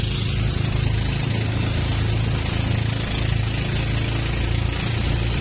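Outrigger boat's engine running steadily with a low hum, over a steady hiss of wind and water.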